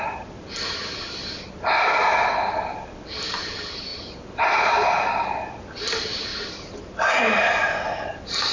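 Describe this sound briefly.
A man's slow, deliberate breathing close to the microphone during a Pilates exercise.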